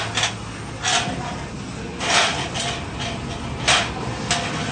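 Galvanized metal furring channel being folded by hand, giving a series of sharp metallic clicks and scrapes, about eight in all, one of them longer at about the middle.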